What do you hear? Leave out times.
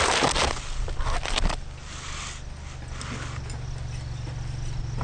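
Pneumatic coil roofing nailer firing nails through asphalt shingles, many sharp shots in irregular runs.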